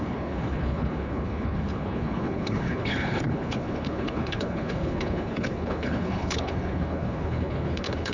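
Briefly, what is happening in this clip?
Small metal dash-mount parts and a tool clicking and tapping against the dashboard plastic as they are worked into place, over a steady low hum.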